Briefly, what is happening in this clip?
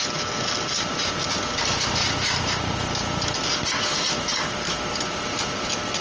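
Scissors cutting through a folded brown paper grocery bag.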